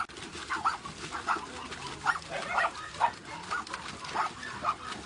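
Dogs barking in a quick string of short barks and yips, about two a second.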